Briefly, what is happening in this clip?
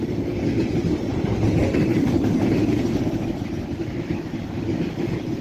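A long freight train of container and tank-container wagons rolling past close by, with steady wheel-on-rail noise.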